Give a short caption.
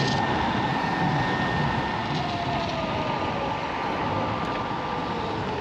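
Kaabo Wolf King GT dual-motor 72 V electric scooter riding along: heavy wind rush on the microphone over a steady high whine from the motors.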